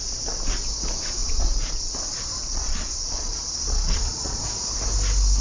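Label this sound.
footsteps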